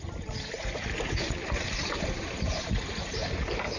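Raw prawns frying in hot butter in a frying pan: a steady sizzle with scattered small pops. It swells just after the start as the prawns go into the pan.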